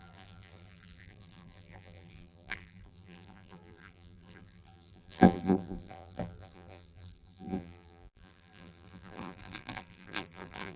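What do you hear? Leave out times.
Stiff-bristled brush scrubbing a white plastic AirPod part in foamy liquid.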